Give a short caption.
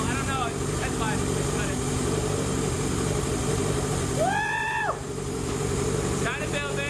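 Freshly built four-cylinder Honda engine idling steadily, just after starting.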